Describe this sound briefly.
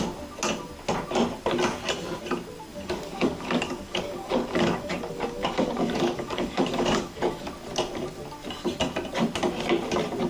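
Pliers clicking and rattling against the compression nut of an icemaker supply line as it is tightened onto the refrigerator's water inlet; many short, irregular metal clicks.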